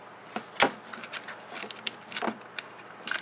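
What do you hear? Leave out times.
Hands opening plastic blind-bag toy packaging: thin plastic wrapping crinkling and tearing, with scattered sharp clicks and taps of hard plastic pieces.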